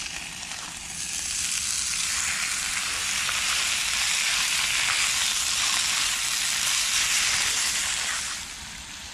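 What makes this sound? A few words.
frying food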